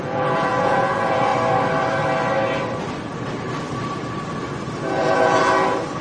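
Diesel locomotive arriving alongside the platform and sounding its multi-tone horn twice: a long blast of about two and a half seconds, then a shorter one about five seconds in, over the continuous rumble of the engine and wheels.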